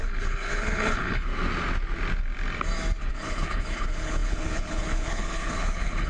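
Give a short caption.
Kawasaki KX65's 65 cc two-stroke single-cylinder engine heard from onboard, revving up again and again as the bike accelerates.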